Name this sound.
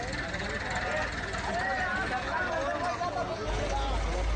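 crane engine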